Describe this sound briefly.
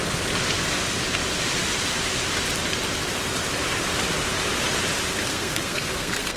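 Forest fire burning through conifer trees: a loud, steady rushing noise that shifts abruptly several times.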